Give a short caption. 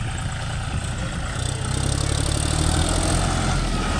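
Three-cylinder diesel tractor engines running with a steady low rumble: a Mahindra 275 DI XP hauling a loaded trailer.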